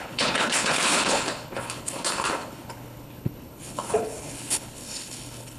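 Plastic pouch of granulated allulose sweetener crinkling and crackling as it is pulled open, loudest in the first couple of seconds. Then quieter: a light knock and a faint hiss as the sweetener is tipped into a measuring cup.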